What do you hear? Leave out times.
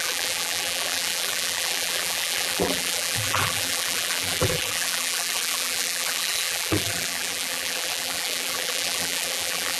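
Marinated chicken pieces sizzling in oil in a nonstick frying pan, a steady hiss.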